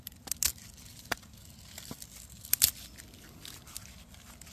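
Lettuce leaves being snapped and torn off the plant by hand: several sharp, crisp snaps with rustling, the loudest nearly three seconds in.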